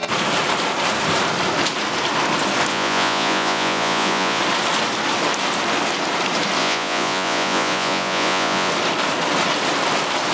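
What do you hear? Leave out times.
Hailstorm: hail and rain beating steadily on a clay-tile roof and a tiled patio, a dense, even noise full of fine ticks.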